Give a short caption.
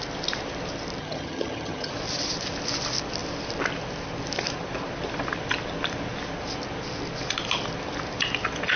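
Close-up chewing of a chewy mango mochi ice cream.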